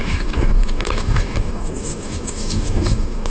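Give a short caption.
Reformed gym chalk discs being squeezed and crumbled in bare hands over a tub of loose chalk powder.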